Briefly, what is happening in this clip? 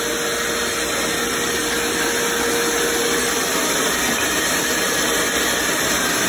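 Sandblast cabinet's air-fed blasting gun running: a steady hiss of compressed air and abrasive grit frosting the surface of a glass wine bottle.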